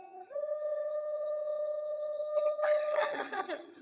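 A voice sings one long held note off-camera, stepping up to a higher pitch about half a second in and holding it steady for over two seconds. Near the end the baby breaks into a cry.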